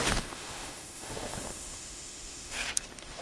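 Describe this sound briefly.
A cast with a spinning rod.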